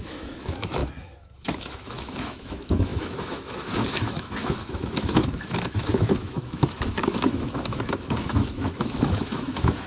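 Continuous rustling, crackling and light clattering of stored belongings being handled and rummaged through, busier from about one and a half seconds in.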